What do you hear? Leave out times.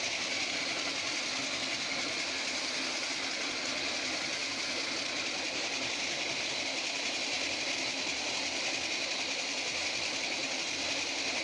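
Grain mill running steadily at full speed while it grinds dried fava beans into flour, a loud even mechanical din with no change in pace.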